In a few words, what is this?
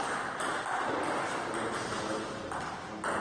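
table tennis ball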